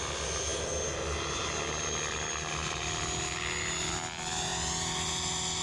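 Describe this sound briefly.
Align T-Rex 550 electric radio-controlled helicopter flying aerobatics. Its rotor whir and motor whine sweep up and down in pitch as it swoops and passes, over a steady high whine.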